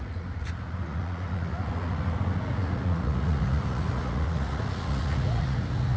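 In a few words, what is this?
vehicle engine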